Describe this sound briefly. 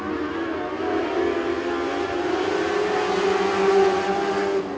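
Several Mod Lite dirt-track race cars running together on an oval, their engines revving up and easing off in turn so the pitch keeps rising and falling.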